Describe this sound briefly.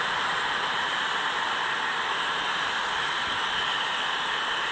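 HO-scale model coal hopper cars rolling along the track, a steady, even rolling hiss.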